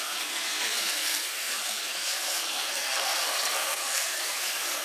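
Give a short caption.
Small electric motors of Tyco US1 slot-car trucks buzzing as they run around the plastic track.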